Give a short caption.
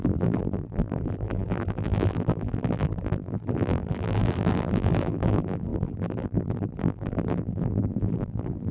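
Wind buffeting the microphone in irregular gusts: a loud, rough rumble that swells and drops throughout.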